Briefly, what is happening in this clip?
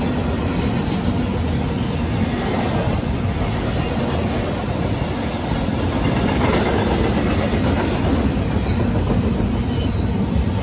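Freight train of intermodal well cars rolling past on the near track: a steady rumble of steel wheels on the rails, with some clatter from the cars.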